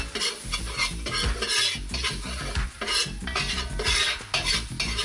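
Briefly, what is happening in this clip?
Metal spoon stirring and scraping minced garlic around a metal pot in hot oil, with irregular scrapes of spoon on pot over a light sizzle of frying garlic.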